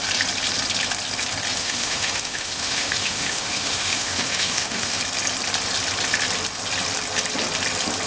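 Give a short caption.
Hot oil sizzling and crackling steadily as bone-in beef short rib pieces deep-fry.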